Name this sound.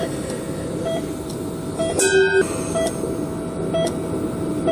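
patient monitor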